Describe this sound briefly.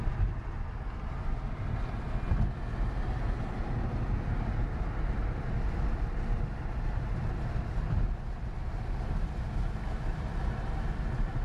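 Steady road and wind noise inside the cabin of an electric-converted 1978 Porsche Carrera cruising at highway speed, a constant low rumble of tyres and air.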